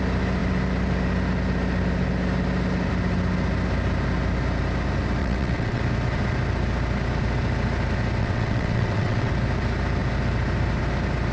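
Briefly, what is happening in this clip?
Single-engine piston airplane's engine and propeller droning steadily, heard from inside the cabin.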